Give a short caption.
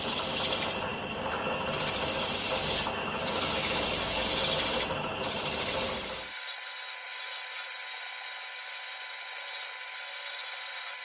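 Wood lathe running while a fingernail-ground bowl gouge cuts the spinning wooden bowl, a steady shaving and scraping that comes and goes in patches as the cuts are taken.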